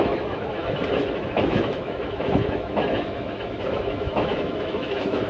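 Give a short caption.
Ohmi Railway 220-series electric car running at speed, heard from inside the car. Its nose-suspended traction motors and gears give a steady whine, with the clickety-clack of wheels over rail joints.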